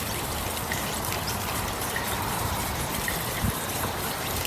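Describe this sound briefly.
Steady rushing noise of riding a bicycle along an asphalt path, with wind and tyre hiss.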